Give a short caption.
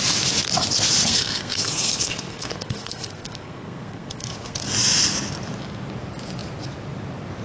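Rustling and scraping handling noise from the recording phone.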